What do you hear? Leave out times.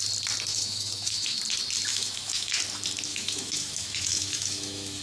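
Water spraying from a pistol-grip garden-hose nozzle, hissing steadily and splattering irregularly against a horse's lips and muzzle as she mouths and plays with the spray.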